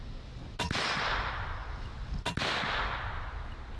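Shots from a Benjamin Kratos .22 PCP air rifle fired at a .22 long rifle cartridge held in a revolver cylinder: sharp cracks about a second in, at about two and a half seconds and again at the very end, each trailing off in a long hissing echo.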